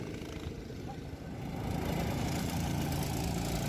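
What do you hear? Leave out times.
Small go-kart engines buzzing as karts pass close on the track.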